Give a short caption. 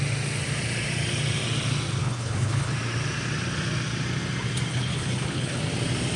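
Road traffic at low speed.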